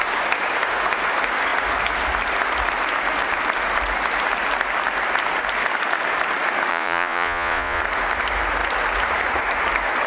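Congregation applauding in a large church: many people clapping steadily.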